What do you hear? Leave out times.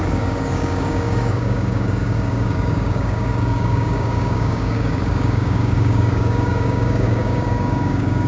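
Kubota M8560 tractor's four-cylinder turbo diesel engine running steadily at idle, with a steady whine above the engine note.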